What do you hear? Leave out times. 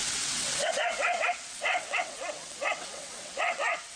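A dog barking.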